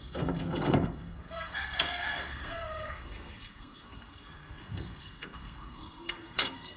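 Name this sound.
rooster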